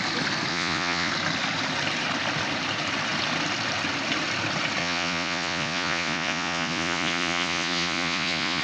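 Steady rushing and trickling of a mountain stream's flowing water, an even hiss with no breaks.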